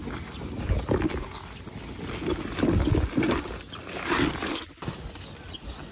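Long rubber wading boots being handled and pulled on, the rubber rubbing and flapping in a few irregular bursts.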